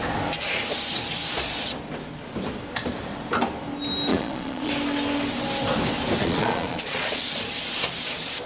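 Die-casting machine work cycle with compressed air: two long bursts of loud hiss about six seconds apart, from an air or spray wand blown into the die. Between the bursts there is a steady machine hum and a few clanks and knocks.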